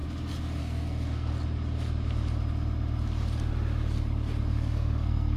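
A vehicle engine idling steadily as a low, even hum, with a few faint rustles early on as the dead ducks are handled.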